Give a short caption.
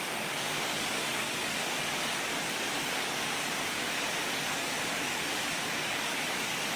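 Raging muddy floodwater torrent rushing past, a loud, steady roar of churning water.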